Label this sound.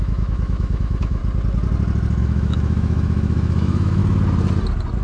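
ATV engine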